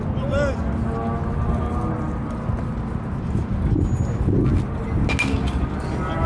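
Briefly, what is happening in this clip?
A pitched baseball striking something hard.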